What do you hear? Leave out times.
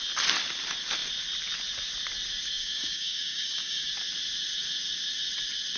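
Insects buzzing steadily in a high, even drone.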